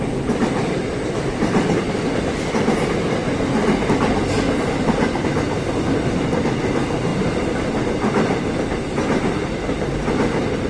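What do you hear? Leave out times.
Container freight train's wagons rolling past close by: a loud, steady rumble with wheels clacking over the rail joints and a few brief high-pitched wheel squeals.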